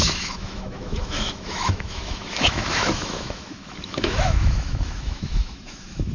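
Close handling noise: a rain jacket's sleeves rustling against the camera and a spinning rod and reel being worked, in irregular scrapes and rustles, with wind rumbling on the microphone.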